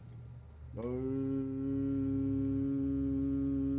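A man's voice holds one long, steady note into a CB microphone for about three and a half seconds, starting about a second in. It modulates the transmitter so the amplifier swings up to almost 250 watts. A low steady hum from the bench equipment runs underneath.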